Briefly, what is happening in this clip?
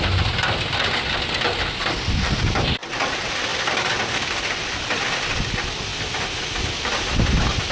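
Rain falling steadily as the monsoon rains begin.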